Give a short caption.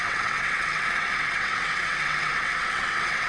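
Oxy-propane torch flame burning with a steady hiss while it heats a cracked speedometer gear for silver soldering.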